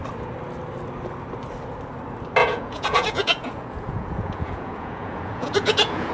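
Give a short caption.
Goat kids bleating.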